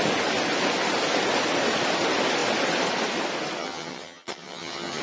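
Steady rush of river water flowing. About four and a half seconds in it dips briefly to near silence with a click, then comes back.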